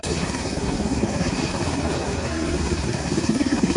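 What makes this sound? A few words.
helicopter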